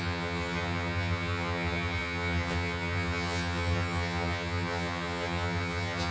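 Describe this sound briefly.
Kitchen range hood fan humming steadily while chopped onions fry in oil in a stainless steel wok.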